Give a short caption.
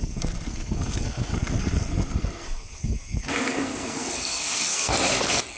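Mountain bike ridden fast down a rough dirt and rock trail: wind buffets the helmet-mounted microphone, and the tyres and frame rattle over the ground.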